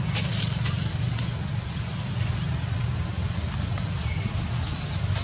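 Steady outdoor background noise: a low rumble with a steady high-pitched hiss above it, and a few faint clicks.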